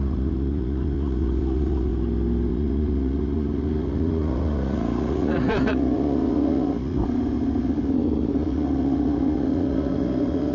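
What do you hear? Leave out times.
Yamaha R1 sportbike's inline-four engine running under way, its pitch climbing slowly as it pulls.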